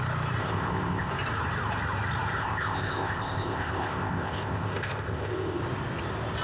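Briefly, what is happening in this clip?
Steady street traffic noise from passing vehicles, with scattered light clinks of utensils over it.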